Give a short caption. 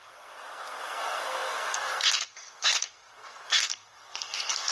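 Five sharp single shots from an airsoft replica rifle.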